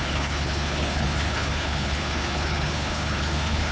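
John Deere 5045 tractor's three-cylinder diesel engine running steadily at an even speed.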